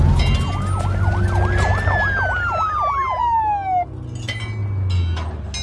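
Police car siren sounding a rising then falling wail with a fast yelp over it. It cuts off about three and a half seconds in, over a low engine rumble.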